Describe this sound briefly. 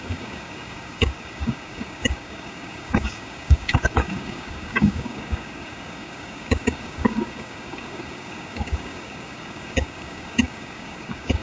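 Irregular clicks of a computer mouse on a quiet desk, a dozen or more spaced out at uneven intervals.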